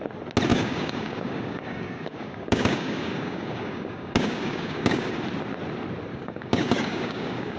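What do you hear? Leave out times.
Aerial fireworks bursting overhead.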